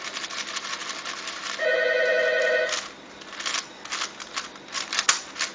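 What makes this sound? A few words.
telephone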